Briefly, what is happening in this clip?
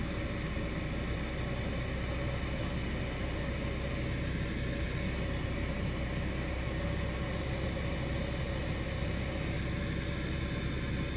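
Turner T-40 light aircraft's piston engine and propeller droning steadily in level flight, heard from inside the cockpit.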